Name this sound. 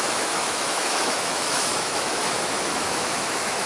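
ocean waves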